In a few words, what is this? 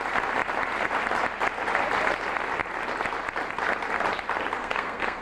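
applause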